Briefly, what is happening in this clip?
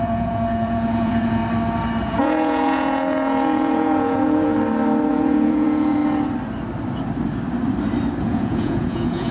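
Freight locomotive's multi-note air horn sounding three long blasts as the train approaches a grade crossing; the last two blasts run almost together.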